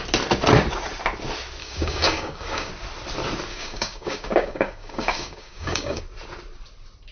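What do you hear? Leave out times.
Cardboard shipping box being cut and pulled open, a run of scraping, rustling and sharp cardboard knocks.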